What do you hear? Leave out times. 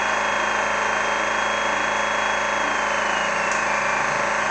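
CNC 2418 desktop engraver laser-engraving: a steady mechanical hum from its fans and stepper motors.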